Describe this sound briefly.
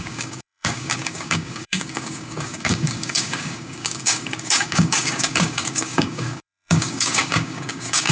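Glossy trading cards, 2024 Topps Series 1 baseball cards, being flicked through one after another by hand: a faint, quick run of light clicks and slides of card on card.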